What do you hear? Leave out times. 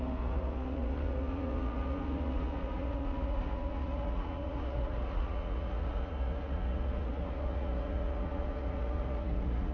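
Spec E30 race car's BMW straight-six at wide-open throttle, heard from inside the cockpit, revs climbing slowly in one gear down a long straight.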